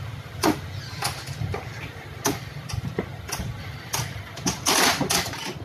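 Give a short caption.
A series of about ten sharp knocks and clicks at uneven spacing.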